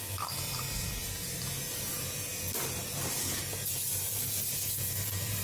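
A steady low electrical hum, with a single sharp click a little under three seconds in and a brief hiss about a second later.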